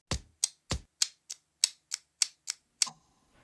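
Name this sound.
dripping tap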